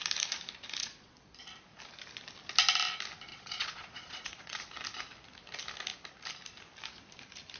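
Plastic blind-box packaging crinkling and crackling as it is handled and unwrapped, with scattered small clicks. A louder plastic clack with a brief ring comes about two and a half seconds in.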